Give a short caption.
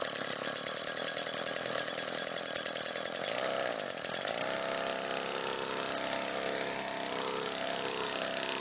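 Two-stroke chainsaw engine driving a homemade rail cart through a V-belt and clutch.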